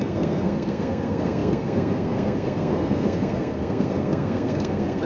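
Steady cabin noise of an Airbus A320 descending on approach to landing, heard inside the cabin beside the wing engine: a dense, even rumble of engine and airflow.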